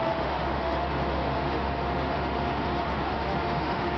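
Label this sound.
truck engine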